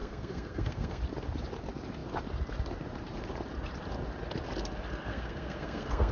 Soundscapes > Urban
Subway train passing under bridge
The recording is taken while walking with a large group of people over the top of a bridge outside that’s crossing over a subway track, while the subway train passes under. The microphone used is the one attached to the Samsung Galaxy 23. Almost the entire clip is dominated by the shuffling of walking footsteps. It was dry that day, yet the footsteps have this wet and sort of squishy sound. Likely due to the amount of people walking without talking. You can hear the vibrations in the metal tracks that the train is inbound, and these vibrations can be heard faintly after it has passed. The middle of the clip is taken over by the train passing by and pushing air aside in its path.